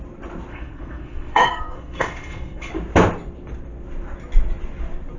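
Fork clinking against a plate while eating: two sharp clinks about a second and a half apart, then a dull knock near the end.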